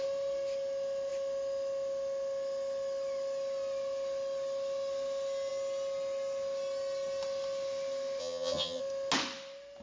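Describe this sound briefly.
Forklift whining steadily as it works its forks down onto a plastic core tray.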